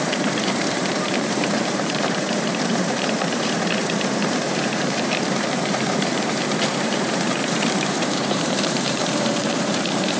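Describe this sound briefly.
Portable conveyor belt running loaded with 3/4-inch rock: a steady mechanical noise with a constant scatter of small clicks from the stones.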